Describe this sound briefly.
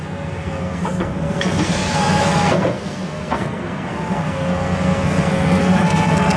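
Komatsu tracked excavator working a ditch: the diesel engine drones under load with a wavering whine over it, rising and falling as the tilt bucket drags through wet soil and lifts out a load. A few sharp knocks from the bucket and boom come through along the way.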